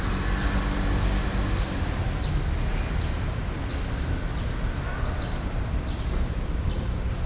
誠安公園, Da'an Dist., Taipei City - in the Park
Hot weather, Bird calls
Taipei City, Taiwan, June 2015